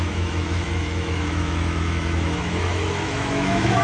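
Steady low hum of a small electric motor with a faint hiss, unchanging throughout.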